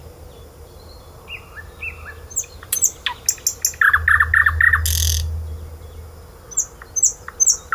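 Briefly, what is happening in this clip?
A nightingale singing in about five loud phrases of rapid repeated notes and clicks, separated by short pauses, over a faint steady hum.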